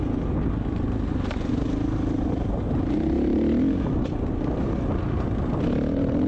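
A vehicle ridden along a trail: a motor tone wavers up and down in pitch over steady rumble and wind, with a few sharp clicks.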